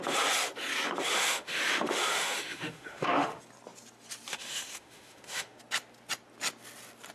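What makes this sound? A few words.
sandpaper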